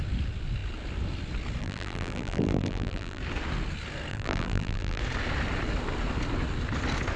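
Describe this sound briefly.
Wind buffeting a helmet-mounted camera's microphone as a mountain bike descends a dirt and gravel trail, with the tyres rolling over the dirt and occasional knocks as the bike hits bumps.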